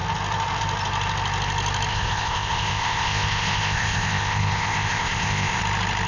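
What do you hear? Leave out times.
TAFE 5900 DI tractor's diesel engine running steadily under load as it pulls a working rotary tiller through the soil.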